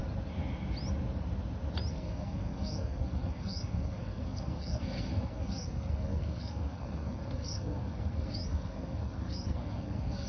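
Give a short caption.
Outdoor ambience.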